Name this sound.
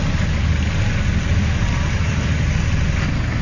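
rumble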